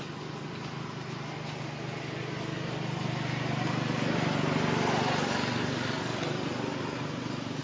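A motor vehicle passing by: its engine grows louder to a peak about four and a half seconds in, then fades away.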